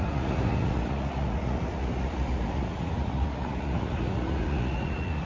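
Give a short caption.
City road traffic.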